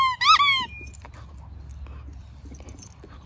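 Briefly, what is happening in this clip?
Yellow Labrador chewing a rubber toy football.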